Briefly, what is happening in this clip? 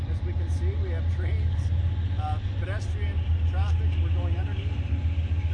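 People talking off to the side over a loud, steady low rumble that is the strongest sound throughout.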